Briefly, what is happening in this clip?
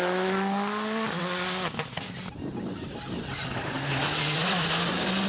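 Rally cars accelerating hard past, engine note climbing and breaking briefly at each upshift, with a hiss of tyres on loose grit. Two runs with a short lull between.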